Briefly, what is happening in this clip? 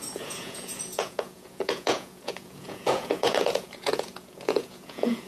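A child's mouth noises while he holds a Warheads extreme sour candy in his mouth: irregular short clicks and lip smacks with soft breathy sounds.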